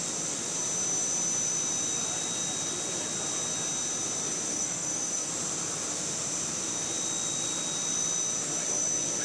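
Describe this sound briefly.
CNC machining centre's high-speed spindle running with a steady high whine while the cutter mills an impeller in 5-axis simultaneous motion on a tilting rotary table, over a constant rush of cutting and machine noise.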